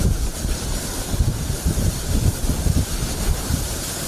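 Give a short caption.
Hurricane wind gusting hard against the microphone in uneven low rumbles, over a steady hiss of driving rain.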